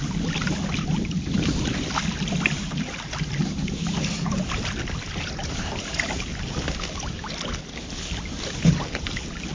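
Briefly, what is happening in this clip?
Wet drift net hauled by hand over a boat's gunwale: water dripping and trickling off the mesh, with scattered small taps of floats and net against the hull over a low rumble of wind and water.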